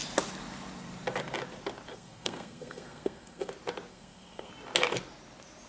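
Metal portafilter of a home espresso machine being fitted into the group head and twisted to lock: a sharp click near the start, then scattered clicks and knocks, the loudest cluster about five seconds in.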